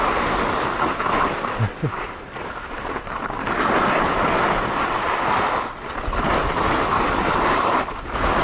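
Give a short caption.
Skis scraping and hissing over firm snow on a downhill run, mixed with wind rushing over the camera microphone.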